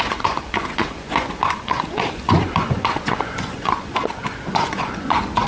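Horse's hooves clip-clopping on a tarmac lane at a walk, a steady rhythm of about four strikes a second, getting a little fainter as the horse moves away.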